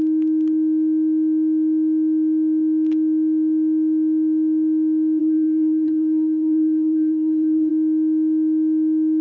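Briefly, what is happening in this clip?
A steady 315 Hz reference tone at the nominal 250 nWb/m recording level, played back from a measurement test cassette on a Mayak-233 cassette deck for calibrating gain and level meters.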